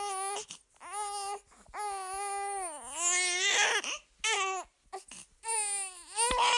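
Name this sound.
baby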